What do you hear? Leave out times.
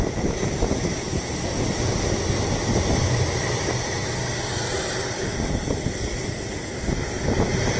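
Street traffic noise: a steady wash of passing road vehicles.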